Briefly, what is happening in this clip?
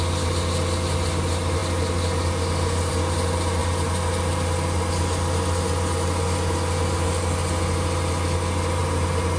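Small benchtop metal lathe running with a steady hum while sandpaper is held against the spinning tungsten piece to finish it.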